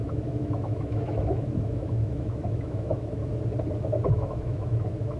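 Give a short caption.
The boat's V6 outboard engine idling with a steady low hum, with a few light clicks over it.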